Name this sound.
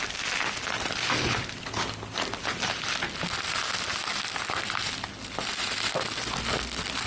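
bubble wrap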